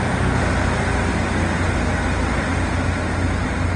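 Northern diesel multiple unit pulling away from the platform, its underfloor diesel engines giving a steady low drone as it departs.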